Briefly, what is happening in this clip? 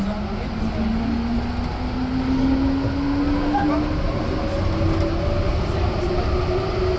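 Rubber-tyred Siemens Cityval metro train heard from inside the car as it pulls away and accelerates.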